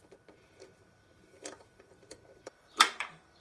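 Small metal engine parts and hand tools being handled on a workbench: scattered light clicks and taps, with a louder clack about two and a half seconds in and another near the end.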